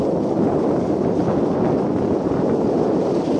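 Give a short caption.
Wind rushing over a phone's microphone while skiing downhill: a steady, loud noise, mostly low in pitch.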